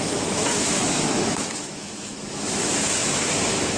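Paper mill machinery at a kraft-paper rewinder running with a steady rushing noise that eases for about a second near the middle, then comes back up.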